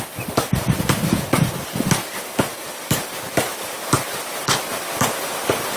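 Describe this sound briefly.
An Adidas Tango 12 football being juggled on the foot.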